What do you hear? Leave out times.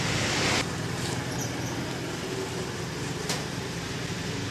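Hammer striking a small metal plate on a steel block.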